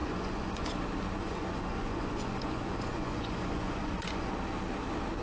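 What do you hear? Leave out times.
Small scattered clicks and taps of plastic gearbox parts and pliers being handled.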